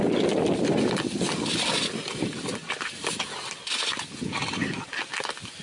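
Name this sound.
tiger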